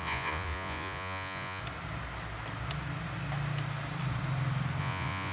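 A low steady mechanical hum, louder in the second half, with two light clicks of small tools being handled on the workbench near the start.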